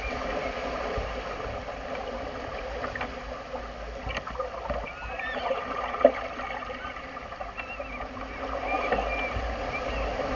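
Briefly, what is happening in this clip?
Najad sailing yacht under sail in a choppy sea: water rushing and splashing along the heeled hull, over a steady low wind rumble.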